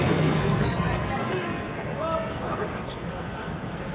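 Reverberant indoor arena noise: a sharp burst right at the start as the trials motorcycle hops up onto a rock, then a steady hum of crowd chatter and distant voices.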